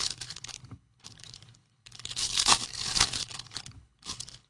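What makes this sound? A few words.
card pack wrapper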